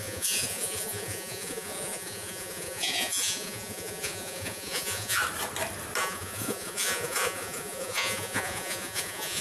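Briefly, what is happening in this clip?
Metal spatula stirring chicken curry in a pressure cooker.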